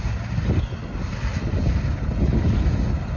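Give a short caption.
Case IH 2388 Axial Flow combine harvester at work, its six-cylinder turbocharged Cummins diesel running steadily under load, with a tractor's diesel engine running alongside.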